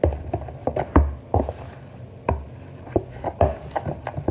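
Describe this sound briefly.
Slime mixture of glue, shaving cream and paint being stirred by hand in a clear plastic tub: quick, irregular taps and knocks of the stirring tool against the plastic, with a couple of short pauses.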